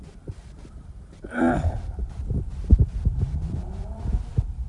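Irregular low thumps of footsteps and of the phone being handled while walking through grass, the loudest about three seconds in. A short squawk-like call comes about one and a half seconds in.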